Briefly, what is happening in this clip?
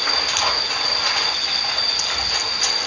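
Crickets chirring steadily in two high, unbroken tones, with a few faint short clicks over them.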